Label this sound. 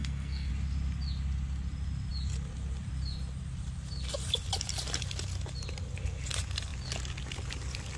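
rustling leaves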